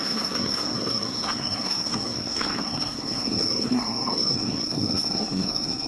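Insects droning steadily outdoors, a single high-pitched tone held without a break, with a few short crackles of dry leaves under moving macaques.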